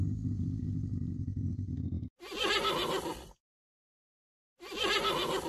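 A low, rough rumbling animal sound that cuts off abruptly about two seconds in, followed by a whinnying call heard twice, each about a second long, with dead silence between.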